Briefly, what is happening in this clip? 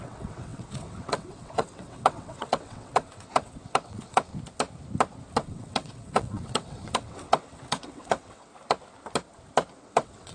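Rustling and scraping in dry bamboo stems and leaf litter as someone crawls through a bamboo pile.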